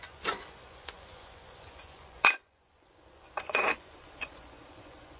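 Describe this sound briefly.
Water boiling in a metal kettle on a barrel wood stove, hissing with steam in two spells, with scattered sharp metal clinks and knocks from the kettle and stove.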